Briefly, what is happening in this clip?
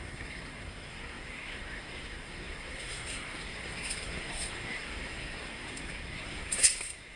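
Shallow beach surf washing steadily while a long-handled sand scoop is worked into the sand under the water to dig up a detector target.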